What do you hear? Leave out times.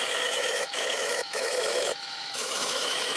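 Wood lathe running while a hand-held turning chisel cuts a spinning wooden rod: steady scraping over the lathe's running sound, with short breaks as the tool lifts off the wood.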